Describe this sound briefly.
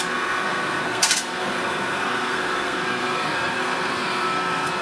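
Hydraulic tire-cutting machine running steadily, a hum of several tones from its pump and motor as the cylinder drives the blade through a giant tire.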